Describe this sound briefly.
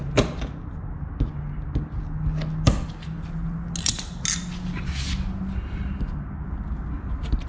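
Hand tools clicking against concrete and cardboard.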